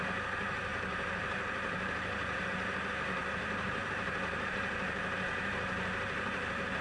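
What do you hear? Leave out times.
Metal lathe running steadily as a turning tool takes a finishing pass along a metal tube's outer diameter: an even machine hum with a higher whine over it.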